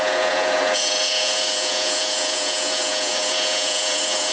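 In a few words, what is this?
disc sander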